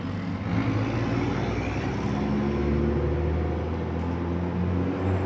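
Truck engine running as it passes, a steady low drone whose pitch shifts, with a faint rising whine about a second or two in.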